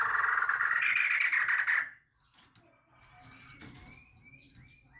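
Female white-crested laughingthrush giving a loud, harsh, fast chattering rattle lasting about two seconds, followed by faint thin whistled notes near the end.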